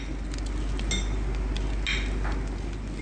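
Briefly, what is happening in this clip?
Small scattered clinks and taps of a spoon against a ceramic cup.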